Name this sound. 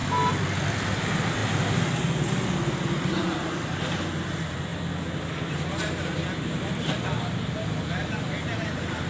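traffic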